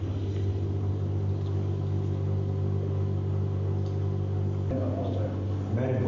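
A steady low hum starts about a quarter of a second in and holds level, with busier sound joining it near the end.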